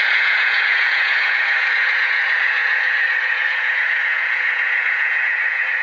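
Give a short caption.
Model freight train's hopper cars rolling past on the track, a steady rattle of wheels on rail.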